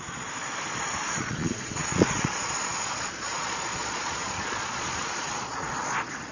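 Garden hose spray nozzle hissing steadily as it shoots a fine jet of water, with a low rumble and a few dull bumps underneath; the hiss drops away about five and a half seconds in.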